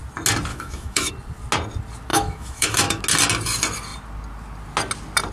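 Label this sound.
film camera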